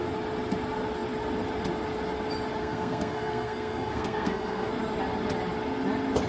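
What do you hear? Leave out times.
Steady hum and whir of a 3D silicone embossing (dispensing) machine as its nozzle head lays down silicone.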